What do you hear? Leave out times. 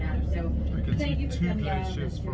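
Someone talking over the steady low drone of a boat's engine.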